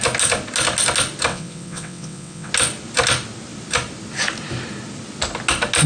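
Computer keyboard keys, mainly the arrow keys, tapped one at a time at an uneven pace while stepping down a text menu. About five and a half seconds in, a man's voice gives one drawn-out hum at a steady pitch for about a second.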